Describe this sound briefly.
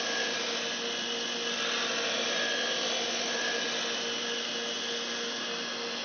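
MAG-8200 lawn mower blade sharpener running as a 2-inch abrasive belt grinder, with a steady motor hum, while the cutting edge of a 1/4-inch thick high-lift mower blade is ground on the belt. The grinding of steel on the belt comes and goes as the blade is slid back and forth along the edge.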